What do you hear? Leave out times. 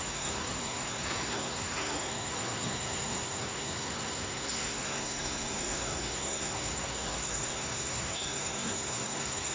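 Mazak SQT-15MSY CNC lathe running: a loud, steady machine noise with a constant high whine.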